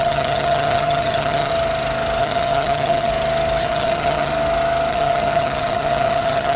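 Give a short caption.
A boat's engine running steadily at an even speed, with a constant droning tone.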